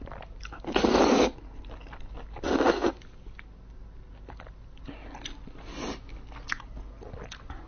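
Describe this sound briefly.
Close-miked eating.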